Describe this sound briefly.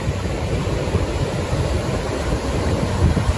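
Water pouring through the open sluice gates of a river barrage, a steady, very loud rush of falling water.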